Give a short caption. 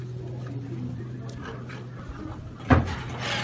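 Roof tiles clinking and knocking as they are handled and set onto steel roof battens.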